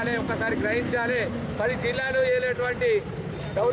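Speech: a man talking loudly and continuously in Telugu, with street traffic noise underneath.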